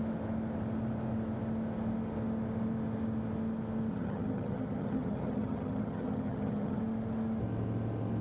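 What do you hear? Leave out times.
Kitfox light aircraft's engine and propeller droning steadily in flight.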